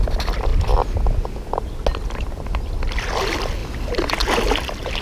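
Shallow lake water sloshing and splashing close to the microphone, with low rumble early on and two sharp clicks, about two seconds in and just after four seconds.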